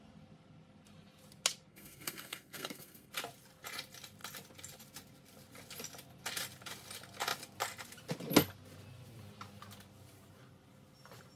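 Irregular clicks and knocks of small objects being handled and set down on a hard tabletop, with the loudest knock about eight and a half seconds in.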